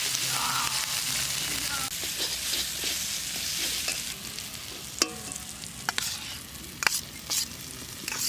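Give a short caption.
Sliced onions and red chili powder sizzling as they fry in a metal wok, stirred with a steel spatula that scrapes and clicks against the pan.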